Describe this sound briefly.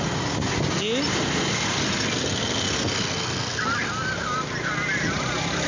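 Motorcycle ride on a rough dirt road: steady engine and road rumble with wind on the microphone.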